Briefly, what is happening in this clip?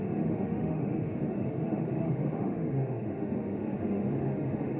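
CB radio receiver tuned to 27.025 MHz, playing steady static and band noise through its speaker, cut off above the voice range.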